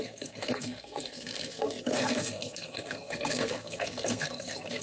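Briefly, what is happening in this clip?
Kitchen tap running into a stainless steel sink as a robot vacuum's plastic accessories are rinsed under the stream, with irregular splashing throughout.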